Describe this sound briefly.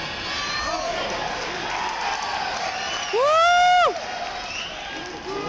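Fight crowd shouting and cheering, many voices overlapping.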